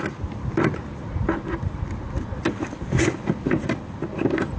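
Light knocks and clicks of hard plastic as the kayak's sonar pod console and fish finder mount are handled and latched in place, about half a dozen spread out.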